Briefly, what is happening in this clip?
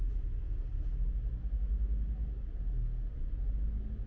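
A steady, loud low rumble of vehicle noise, strongest in the bass.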